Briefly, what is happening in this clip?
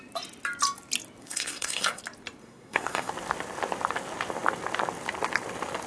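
A knife cuts through lotus root on a wooden cutting board in several separate strokes.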